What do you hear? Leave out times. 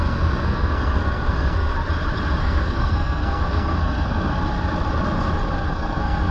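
Rental go-kart's small petrol engine running hard at racing speed with a steady, high engine note, and wind buffeting the onboard microphone.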